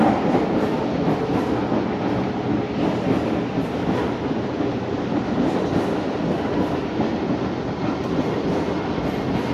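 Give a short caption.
SMRT C651 metro train running away along elevated track: a steady rumble of wheels on rail that slowly fades as it pulls away.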